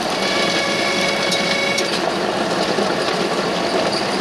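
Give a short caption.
Vehicle driving on a gravel road, heard from inside the cabin.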